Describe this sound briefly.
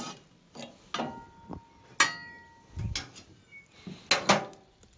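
Metal ember shovel scraping and clanking against a cast-iron wood stove and the lid of a cast-iron Dutch oven as glowing embers are piled onto the lid, so that the bread inside bakes from above as well as below. It comes as a string of separate scrapes and clinks, a few of them ringing briefly, over the first two thirds or so.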